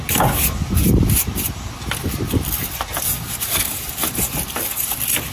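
Stiff brush scrubbing the rusty bearing bore of a steering knuckle, a run of short rubbing and scraping strokes, while cleaning it before a new wheel bearing goes in. Two louder knocks come about half a second and half a second in.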